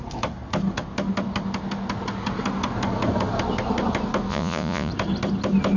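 Gloved hand patting rapidly on the steel shell of an electric water heater tank, about six pats a second, over a low steady hum. The tapping is done to judge by ear how high the mineral sediment sits inside the tank.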